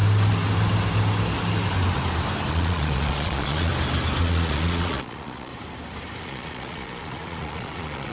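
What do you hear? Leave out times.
A vehicle's engine and road noise in several short clips cut together, the sound changing abruptly at each cut.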